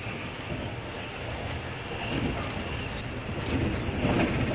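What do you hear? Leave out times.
Passenger train running at speed, heard from inside the carriage.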